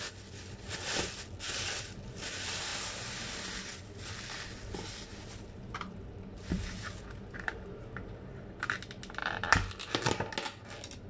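Thin plastic carrier bag rustling and crinkling as it is opened and handled, then scattered clicks and snaps of a clear plastic takeaway container and its lid being handled and opened, the sharpest snap about nine seconds in.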